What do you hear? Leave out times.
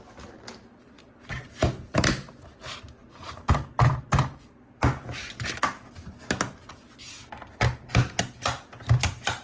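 Plastic toys and their packaging being handled.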